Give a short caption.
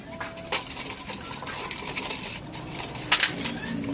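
Sharp metallic knocks and clinks as a steel cylinder liner is handled in a metal pan of oil, a few separate strikes.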